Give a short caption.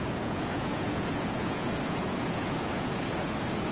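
Merced River rapids rushing just above the drop of Nevada Fall: a loud, steady, unbroken sound of white water.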